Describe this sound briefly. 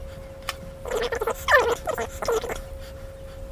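Cloth wiping a knife blade, with a run of short falling squeaks from the cloth rubbing the steel.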